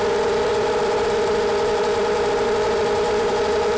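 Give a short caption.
Quadcopter's brushless motors and propellers holding a steady, even whine of several constant tones over a hiss, with no change in pitch or loudness.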